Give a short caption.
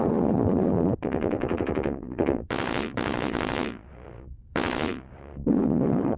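Battle soundtrack of rapid automatic machine-gun fire in a series of bursts, some long and some short, broken by brief pauses.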